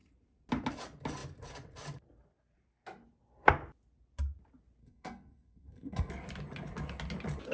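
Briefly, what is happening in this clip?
Metal sausage-stuffer parts clinking and knocking as they are handled.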